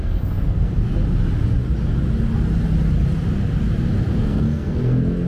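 Motor vehicle engine running close by in street traffic, a low steady hum.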